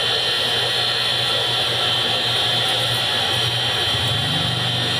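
Steady loud mechanical roar with a low hum underneath, growing a little louder near the end.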